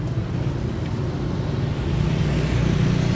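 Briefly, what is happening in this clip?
Motorbike traffic passing on the street, small engines running.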